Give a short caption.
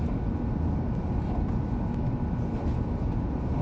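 Cabin running noise of a 300 series Shinkansen train at speed: a steady rumble of wheels on rail heard inside the passenger car, with a faint steady whine over it.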